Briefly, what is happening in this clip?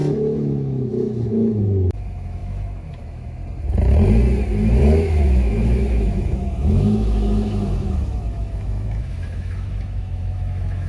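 Off-road truck engines revving in deep snow.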